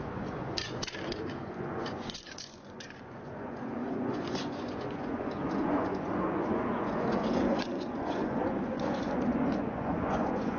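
Sheets of paper being handled and laid flat on a cloth-covered surface: rustling and crinkling with many scattered small clicks, over a steady low background noise.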